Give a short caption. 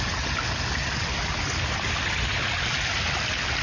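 Small backyard pond waterfall splashing steadily over stacked stones into the pond.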